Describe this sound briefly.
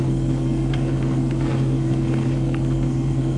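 Steady low hum of a stationary police patrol car idling, heard inside the cabin.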